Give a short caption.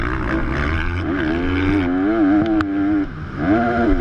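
A 450-class motocross bike's engine, heard from the rider's helmet, revving up and falling back again and again through gear changes and corners.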